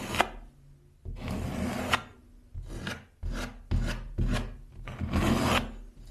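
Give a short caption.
Serrated edge of a plastic card scraped back and forth across a wooden board in repeated rasping strokes.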